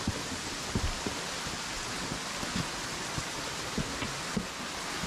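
Steady rush of water from small waterfalls, broken by a few short low thumps, the loudest about four and a half seconds in.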